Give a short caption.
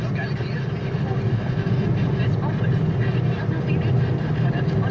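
A car being driven along a road, its engine and road noise heard inside the cabin as a steady low drone.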